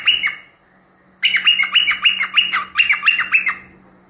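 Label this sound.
cockatiel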